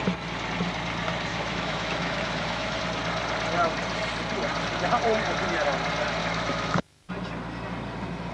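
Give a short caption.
Car engines running amid indistinct chatter of people.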